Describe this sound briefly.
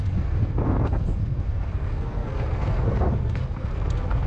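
Wind buffeting the microphone of a camera riding on a Cyrusher XF900 e-bike along a dirt trail, a steady low rumble, with scattered light clicks and rattles from the bike over the bumps.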